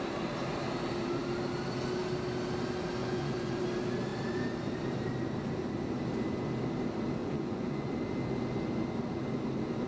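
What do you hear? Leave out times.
Boeing 747-400's turbofan engines heard from inside the cabin while taxiing: a steady hum and whine.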